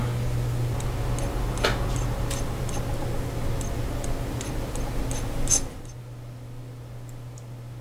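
Small sharp clicks of steel watchmaker's tweezers handling a tiny jewel and its setting, scattered irregularly, with a steady low hum beneath that drops away about six seconds in.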